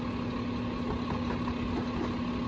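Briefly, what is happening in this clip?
Garbage truck fitted with a Curotto Can idling with a steady hum over the engine.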